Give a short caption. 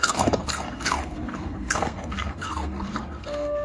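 A dog chewing food close up: a quick run of crisp crunches and bites.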